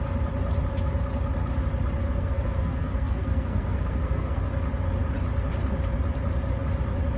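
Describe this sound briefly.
Heavy diesel engines running steadily: a constant low drone with a steady mid-pitched hum over it and a few faint clicks.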